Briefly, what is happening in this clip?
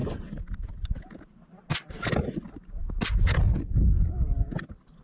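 Savage B22 Magnum bolt-action rifle firing .22 WMR rounds.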